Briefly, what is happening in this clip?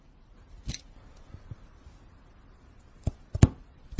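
Close-up sounds of sculpting tools working a soft pink clay sheet: a few sharp clicks and taps.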